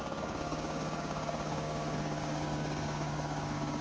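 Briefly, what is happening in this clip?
Homemade coaxial-rotor helicopter running steadily, its engine and two contra-rotating rotors making a loud, even drone with a strong low hum.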